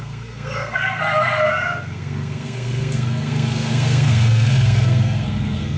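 A rooster crows once, for about a second and a half, over the steady low hum of a motor vehicle engine that swells to its loudest about four and a half seconds in and then fades.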